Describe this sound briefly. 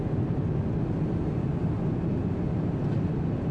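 Steady in-flight cabin drone of a Boeing 777-300ER, the even rush of airflow and engine noise heard inside the passenger cabin.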